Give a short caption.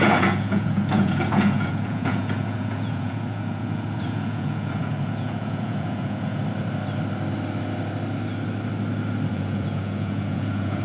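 Shanghai diesel engine of an XGMA XG822EL crawler excavator running steadily while the machine digs and swings. Several short noisy bursts from the working bucket and arm come through over it.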